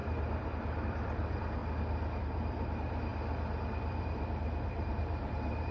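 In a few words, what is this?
diesel locomotive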